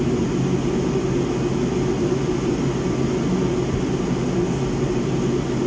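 Steady mechanical hum with a low drone and even hiss, of the kind a room air conditioner or fan makes.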